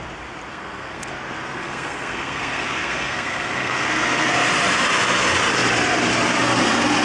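A car driving along a wet road, its tyre hiss and engine growing steadily louder as it approaches, loudest near the end.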